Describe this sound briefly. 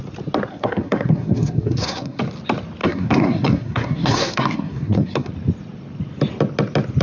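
Hammer striking steel nails in a wooden formwork edge board.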